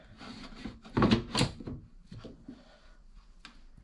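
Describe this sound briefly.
A Ninja AF451 air fryer's cooking drawer is slid shut.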